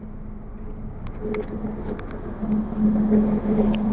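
Dubai Metro train standing at the platform, giving a steady hum that grows louder about two and a half seconds in as its doors open. A few light clicks and steps come as passengers board.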